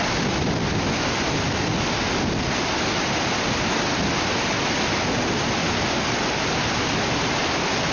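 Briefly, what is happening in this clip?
Floodwater pouring over a concrete dam spillway: a loud, steady rush of falling water.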